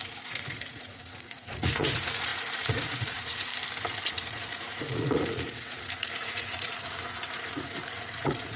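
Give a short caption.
Chicken kebab patties sizzling in shallow oil in a frying pan.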